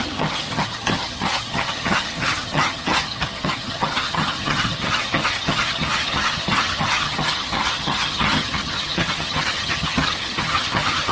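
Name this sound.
frying food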